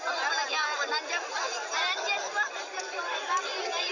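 Several people talking at once in overlapping chatter, with no single voice standing out. The sound is thin, with almost nothing in the low range.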